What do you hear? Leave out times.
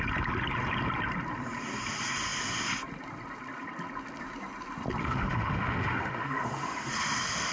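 Scuba diver breathing through a regulator underwater.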